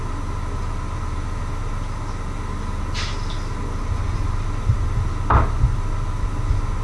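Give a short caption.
Kitchen cooking noise: a steady low hum.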